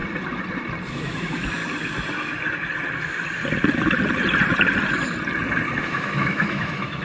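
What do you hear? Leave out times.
Underwater sound from a diver's camera.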